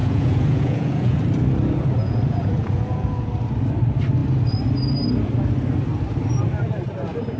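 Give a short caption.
Busy market-street traffic: motor vehicle engines, motorcycles and a van, running close by at walking pace, with a crowd talking all around.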